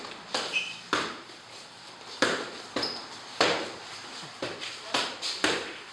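Punches smacking into focus mitts during pad work: a run of sharp slaps, some in quick pairs, with short pauses between combinations.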